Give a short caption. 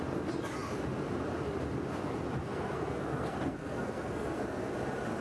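An R68 subway car running at speed, heard from inside the car.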